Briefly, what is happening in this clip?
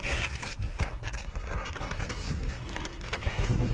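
Crampon footsteps crunching irregularly into glacier snow and ice, over a steady low rumble of wind on the microphone.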